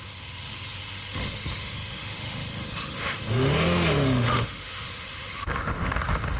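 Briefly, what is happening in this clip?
Renault Clio Mk2 engine fitted with a big cam, heard in short cuts: a steady idle.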